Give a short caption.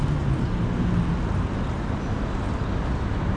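Steady road traffic rumble.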